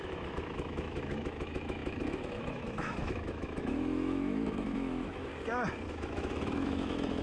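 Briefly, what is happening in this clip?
Enduro dirt bike engine running under the rider, its revs rising and falling repeatedly as it picks its way over a rocky trail.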